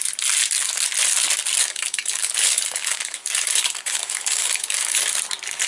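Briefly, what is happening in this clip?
A small clear plastic bag of resin charms being handled and opened, the plastic crinkling and crackling continuously.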